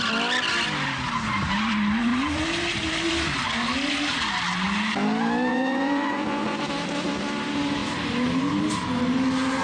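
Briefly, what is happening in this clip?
High-revving race car engine.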